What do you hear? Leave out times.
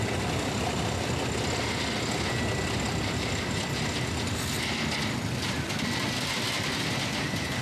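Freight train of tank wagons rolling past, with motorbike engines idling and a thin high tone over the noise.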